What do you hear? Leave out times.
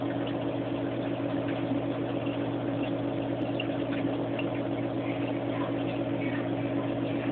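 Steady mechanical hum of aquarium pumps running, with faint scattered crackles over it.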